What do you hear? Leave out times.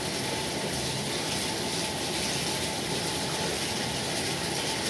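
Water running steadily from a handheld shower head into a bathtub.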